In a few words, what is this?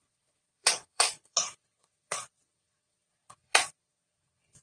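spoon and pan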